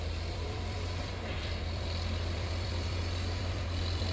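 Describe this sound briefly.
Crawler bulldozer's diesel engine running hard as the dozer pushes soil and brush with its blade: a steady low drone that swells and dips a few times as the load changes.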